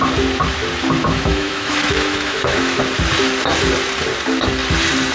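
Minced onion and ginger sizzling in hot oil in a nonstick wok, stirred with a wooden spatula that clicks and scrapes against the pan a dozen or so times.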